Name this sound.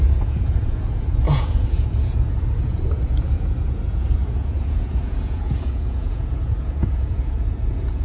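car interior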